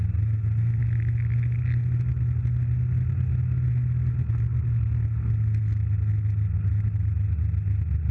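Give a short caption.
Snowmobile engine running steadily under way while towing a sled.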